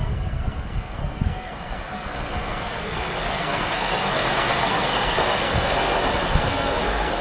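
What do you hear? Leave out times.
Double-deck Sydney Trains electric passenger train running through the station on the far track.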